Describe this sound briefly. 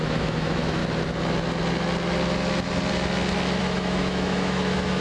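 Powered parachute's engine and propeller running at steady cruise power in flight, a continuous drone over an even rush of air noise.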